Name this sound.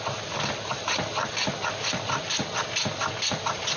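hand plane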